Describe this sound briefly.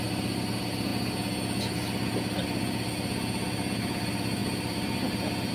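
Front-loading washing machine running, a steady mechanical hum with a regular pulse from the turning drum.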